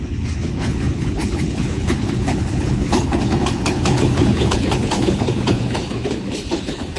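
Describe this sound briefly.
Pakistan Railways passenger train passing close by.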